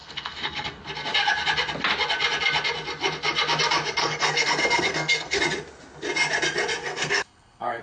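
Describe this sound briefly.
Angle grinder cutting into the steel spring perch of a strut clamped in a vise, trimming it so an air bag will fit. Its motor pitch sags under load and climbs again as the disc is eased off, over several passes with short lulls between.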